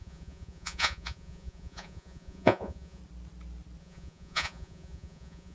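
Clicks and knocks of a WE Glock 17 airsoft pistol being handled as its magazine is taken out, with a louder knock about two and a half seconds in as the magazine is laid on the wooden table. A steady low hum runs underneath.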